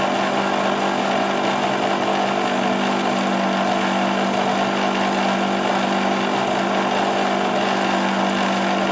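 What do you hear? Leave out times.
Electric mixer grinder running steadily while blending egg, garlic and oil into mayonnaise.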